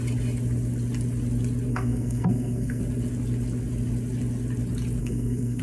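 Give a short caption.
Conch fritter batter frying in oil in a pan: a steady sizzle over a steady low hum.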